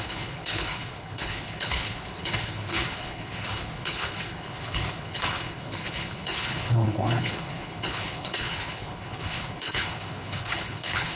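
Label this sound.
stir-frying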